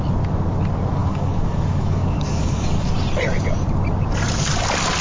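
A hooked fish thrashing and splashing at the water's surface beside a kayak, starting about four seconds in with a burst of sharp splashes, over a steady low rumble.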